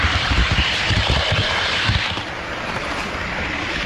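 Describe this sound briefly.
Running noise of an HO scale model train on KATO Unitrack, heard from a camera riding on it.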